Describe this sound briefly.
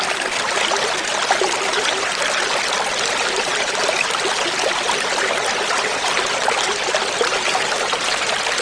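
Steady running water like a stream: an even rushing hiss with no rise or fall, serving as the masking bed of a subliminal audio track.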